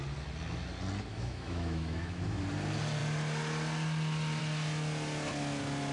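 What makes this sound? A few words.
car engine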